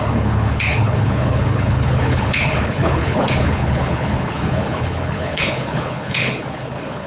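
Four sharp snips of a dog-grooming cutting tool, a second or more apart, over a faint low hum.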